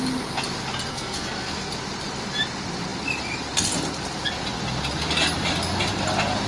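Heavy tow truck's engine running steadily, with a single sharp clank a little under four seconds in.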